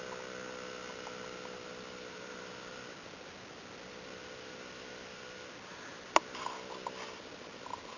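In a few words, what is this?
dirt bike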